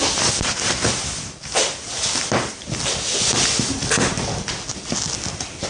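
A dog scrabbling at and chewing a fuzzy plush toy on a fleece dog bed: rustling and scratching of fabric, with a few sharp clicks or knocks.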